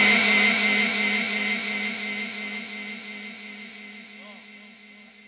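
Amplified chanted Quran recitation ending on a held note that dies away slowly through the sound system's echo over several seconds, leaving a faint steady tone.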